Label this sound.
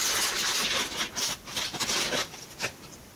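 plastic bag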